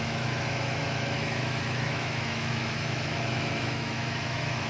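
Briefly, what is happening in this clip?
Motorboat engine droning steadily at cruising speed, with the rush of water and wind as the hull runs through the sea.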